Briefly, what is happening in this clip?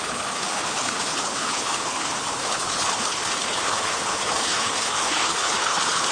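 Heavy rain pouring down in a steady, dense hiss, with a fine patter of individual drops.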